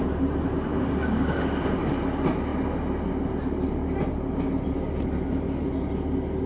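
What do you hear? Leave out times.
Diesel passenger train running along the line, heard from inside the carriage: a steady rumble of wheels and engine hum, with a few faint clicks from the track.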